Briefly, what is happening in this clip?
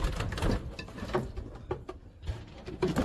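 Racing pigeons cooing in a loft, with two loud spells of rustling noise.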